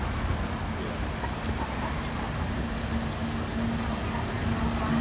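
Road traffic on the street beside a waterfront walkway: cars going by over a continuous low rumble. An engine hum holds a steady note through the second half.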